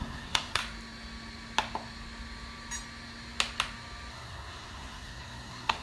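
Controls of a pistol-grip RC radio transmitter clicking as they are pressed during model setup, in short clicks, mostly in pairs about a fifth of a second apart, over a faint steady hum.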